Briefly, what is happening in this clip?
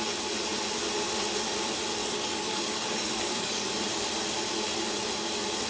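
Myford ML7 lathe running steadily while a single-point tool turns down a diameter on a 20 mm steel bolt held in an ER20 collet chuck, with a constant high whine over the cutting noise.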